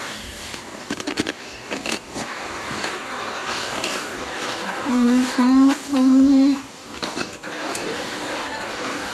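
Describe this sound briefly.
A girl humming with her mouth closed.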